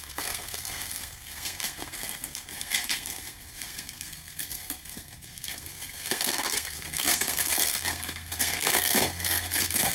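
Packaging wrapping crinkling and rustling as hands tug at a tightly wrapped package to open it, sparse at first and busier and louder from about two-thirds of the way through.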